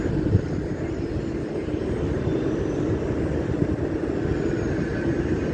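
Steady low rumble of a railway station, with a brief knock under half a second in.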